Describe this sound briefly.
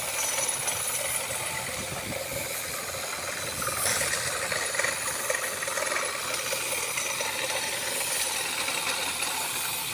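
Borewell drilling rig running steadily, its engine and drilling mechanism over a constant hiss as muddy water and rock cuttings are blown up out of the borehole.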